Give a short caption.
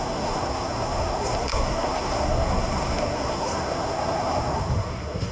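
Spinning reel cranked to retrieve a jig, a steady whir.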